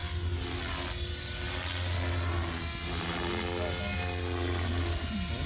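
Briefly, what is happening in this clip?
Radio-controlled model helicopter flying overhead. The whine of its motor and rotor rises and falls in pitch again and again as it swoops through aerobatic manoeuvres.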